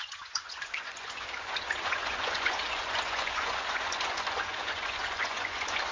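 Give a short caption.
Heavy rain falling, a dense hiss of many drops striking umbrellas and wet ground.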